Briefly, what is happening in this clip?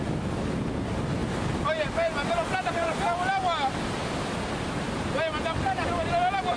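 The Petrohué River's whitewater rapids rushing loudly and steadily, with wind buffeting the microphone. People shout and whoop over the roar in four bursts.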